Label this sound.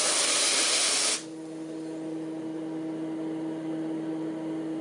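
spray can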